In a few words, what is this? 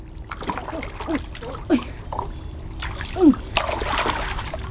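water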